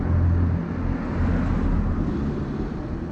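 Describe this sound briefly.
A motor vehicle running close by over steady road noise.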